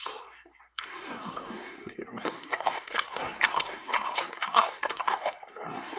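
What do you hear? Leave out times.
Close-miked chewing and crunching of a mouthful of raw salad (romaine, spinach, carrots, peppers, almonds) in ranch dressing: dense, irregular wet crunches.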